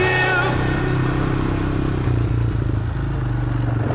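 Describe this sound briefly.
ATV engine running steadily under a light throttle while riding, its pitch shifting a little a couple of times.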